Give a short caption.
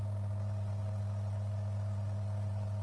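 Electric motor of a Timken-type oil friction tester running steadily under a load of eight weights, turning a brass roller against the test block in engine oil: an even hum with a strong low note and a fainter higher tone.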